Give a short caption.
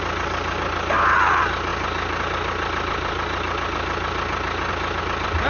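A steady engine-like running.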